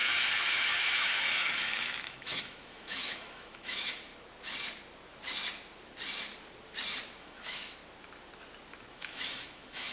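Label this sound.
toy gears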